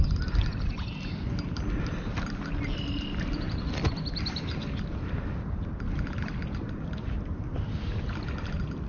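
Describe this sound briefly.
Small birds chirping and calling.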